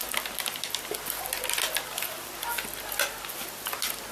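Thick carrot cake batter being poured from a ceramic mixing bowl into a parchment-lined cake tin: faint, irregular small clicks and soft wet plops.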